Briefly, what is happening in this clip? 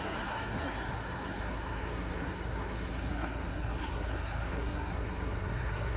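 Diesel engines of a small crawler bulldozer and a loaded dump truck running steadily, the engine note shifting a few times as the machines work.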